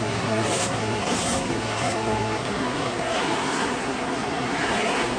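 Hammer A3 jointer-planer running as a board is fed across its cutterhead, giving a steady machine noise.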